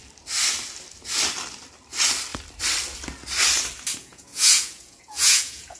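Stick broom (walis tingting) sweeping a bare dirt yard: about eight brisk swishing strokes, a little more than one a second.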